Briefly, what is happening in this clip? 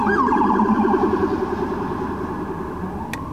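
Emergency vehicle siren.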